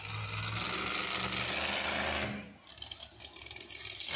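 Monster truck engine running loudly on a steady low note. It drops back about two and a half seconds in to a rapid, rattling, lumpy idle, then revs up hard near the end.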